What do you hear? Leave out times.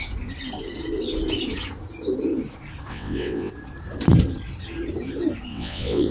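Domestic pigeons cooing over and over in a loft, mixed with high chirps and short bursts of sound.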